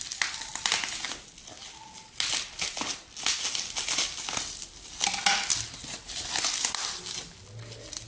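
Plastic bubble-wrap packaging crinkling and rustling in irregular bursts as it is handled.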